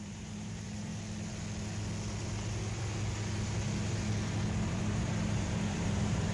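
Cabin noise of a light single-engine propeller airplane in flight: a steady engine-and-propeller drone with rushing air, fading up gradually.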